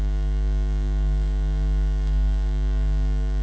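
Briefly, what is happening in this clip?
Steady electrical mains hum, loud and unchanging, picked up by the recording.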